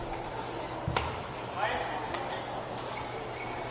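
Badminton rackets striking a shuttlecock during a rally: sharp cracks about every second and a bit, three of them, the loudest about a second in. They sit over steady arena ambience, with a short rising squeak around two seconds in.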